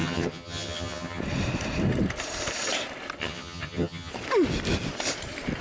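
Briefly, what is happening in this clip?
Mountain bike rattling and clicking as it rides over interlocking paver stones.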